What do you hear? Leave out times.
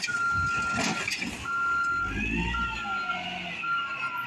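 A 1999 Peterbilt 320 diesel garbage truck's engine revving up and down over and over, with several sharp hisses and clanks.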